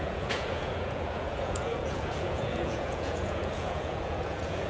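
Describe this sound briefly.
Steady crowd chatter, the blended murmur of many voices in a busy indoor hall.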